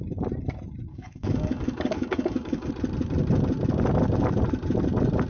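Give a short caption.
An engine running steadily with a rapid low pulse.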